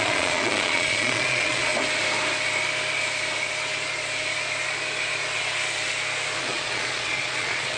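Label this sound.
pressure washer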